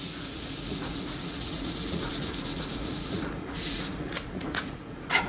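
Vanilla sugar poured from a paper sachet into a pot of kiwi purée, a steady grainy hiss lasting about three and a half seconds, with a short burst of the same hiss near four seconds. Near the end a metal spoon clinks against the stainless steel pot as stirring begins.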